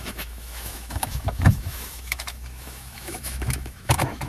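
Handling noise from fingers on the phone: irregular knocks and rubbing over a low rumble.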